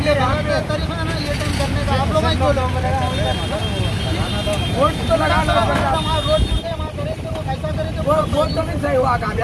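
Men's voices talking over a steady low rumble of road traffic.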